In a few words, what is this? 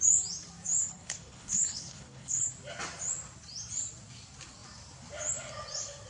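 bird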